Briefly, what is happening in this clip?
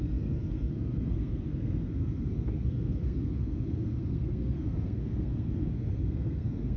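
Jet airliner cabin noise in flight: a steady low rumble of engines and airflow.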